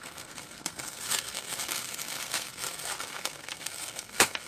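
Clear plastic wrapping crinkling and rustling as it is handled and pulled open, with one sharp click a little over four seconds in.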